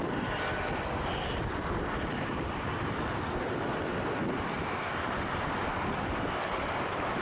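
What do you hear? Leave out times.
Road traffic: cars and motor scooters running and passing on a city street.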